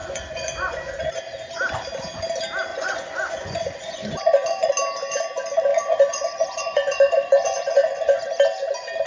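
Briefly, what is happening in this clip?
Many livestock bells clanking together, as a flock with bells moves about.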